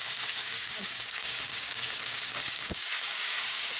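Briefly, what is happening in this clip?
Green chili and ginger paste dropped into hot oil in a kadhai.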